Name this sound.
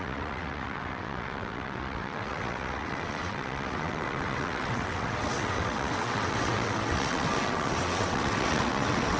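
jet airliner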